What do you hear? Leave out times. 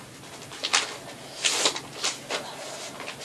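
Paper airplane being folded by hand: a sheet of paper rustling and being creased in an irregular run of short crinkles.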